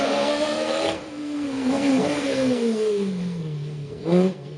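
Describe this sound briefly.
Sports-prototype race car engine at high revs, passing close by.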